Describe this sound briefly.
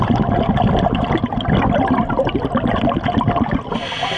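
Scuba diver breathing through a regulator underwater.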